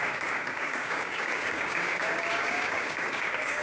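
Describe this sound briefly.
Audience applauding steadily, a dense patter of many hands clapping, with a few voices calling out over it.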